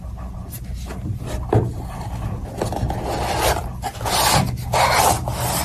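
A cardboard sunglasses box being slid open: a sharp tap as it is set down on the wooden table, then the inner tray scrapes out of its sleeve in several rubbing strokes.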